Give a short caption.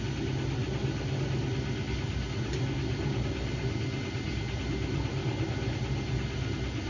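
1976 Hoover 620 top-loading washer running steadily through its wash agitation, its motor and transmission humming as it churns a load of laundry in water.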